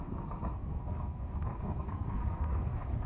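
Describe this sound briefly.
Wind buffeting the microphone on a boat at sea: a steady low rushing rumble, with a faint steady whine underneath.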